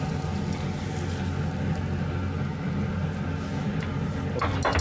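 Steady low kitchen hum and hiss, then a quick run of three or four sharp knocks of utensils or dishes being handled on the counter near the end.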